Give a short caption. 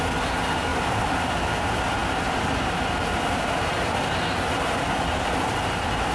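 Tsukuba Express electric train running at speed, heard on board: a steady rumble of wheels on rail with a low hum.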